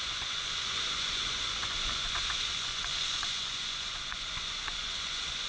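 A steady hiss with a low rumble underneath, with a few faint, light clicks scattered through as a small fish is worked off a fishing hook by hand.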